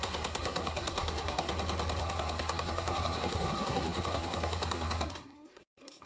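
Old domestic electric sewing machine stitching a seam through cotton fabric at speed: a motor hum under a rapid, even clatter of the needle. It slows and stops briefly just after five seconds in, then starts stitching again near the end.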